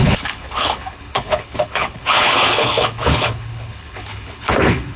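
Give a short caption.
Power drill running in short bursts as it backs the screws out of a battery charger's metal case, with clicks and a sharp knock from the sheet-metal case being handled.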